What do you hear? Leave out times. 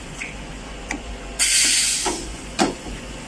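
Sheet metal being handled on an electromagnetic sheet metal folder.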